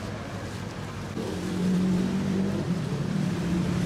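Steady hum of a motor vehicle's engine running nearby, getting louder about one and a half seconds in.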